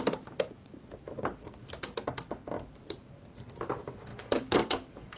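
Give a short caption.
Rubber bands clicking and snapping off the pegs of a plastic bracelet loom as the finished band is pulled free: a run of irregular sharp clicks.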